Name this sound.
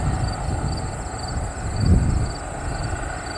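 airplane engine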